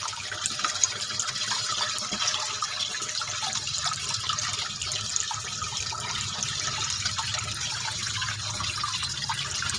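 Water trickling steadily into a fish pond, with small drips and splashes.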